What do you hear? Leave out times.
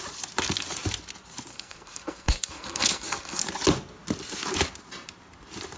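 A kitchen knife slits the plastic wrapping and cardboard of a shipping box. There is ripping of tape and plastic.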